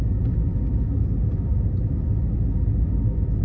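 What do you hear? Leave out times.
Steady cabin noise of an Airbus A320neo in its climb, heard from a window seat: its two CFM LEAP-1A turbofans running with air rushing past the fuselage, a dense low rumble with a faint steady whine above it.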